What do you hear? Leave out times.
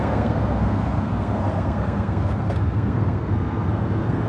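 Road traffic going by.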